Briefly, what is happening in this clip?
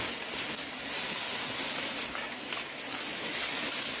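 Dry leaves and bamboo litter rustling and twigs snapping as a person pushes through dense undergrowth and walks over leaf litter, with a string of sharp cracks.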